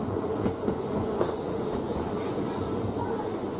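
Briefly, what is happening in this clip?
Electric tramcar running along the track, heard from inside the saloon: a steady rumble of wheels on rail with a faint steady hum, and occasional clicks over the rail joints.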